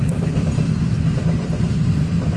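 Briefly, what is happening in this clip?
Kansas City Southern freight train of grain hopper cars rolling past a grade crossing, heard from inside a car.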